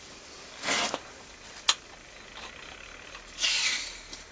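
An isobutane-propane gas canister being screwed onto the bottom of a Jetboil Flash stove: small metal clicks and handling noise, with two short bursts of hissing, the longer and louder one near the end.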